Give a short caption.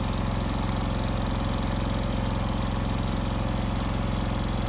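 Predator 5000 inverter generator's engine running steadily on gasoline.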